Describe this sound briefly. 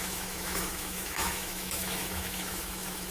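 A steel ladle stirs cooked, diced pumpkin in a stainless steel pan over a soft, steady sizzle.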